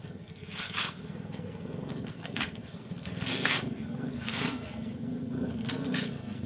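Bolo knife chopping into and prying at a dry coconut husk: several sharp scraping, tearing strikes roughly a second apart, over a steady low hum.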